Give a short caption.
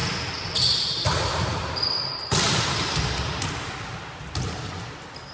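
Volleyballs being struck by hands and bouncing on a wooden sports-hall floor, a string of sharp irregular slaps and thuds that ring in the hall, with short high squeaks of shoes on the floor.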